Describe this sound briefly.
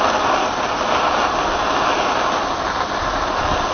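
Borde self-pressurized petrol stove burning at full flame on unleaded petrol: a steady, quite noisy rushing from the burner.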